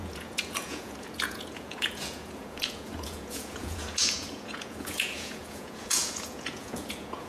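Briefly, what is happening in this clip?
Close-up eating sounds of a person chewing and sucking braised chicken feet: wet chewing with irregular sharp smacks and clicks, a few of them much louder.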